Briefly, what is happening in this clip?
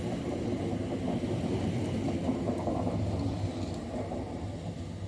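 Class 345 electric multiple unit pulling away and passing close by.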